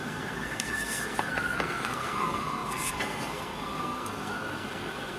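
An emergency vehicle's siren wailing slowly up and down, dipping lowest about halfway through and rising again near the end, over the steady hiss of heavy rain with a few sharp ticks.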